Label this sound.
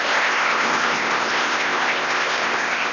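applause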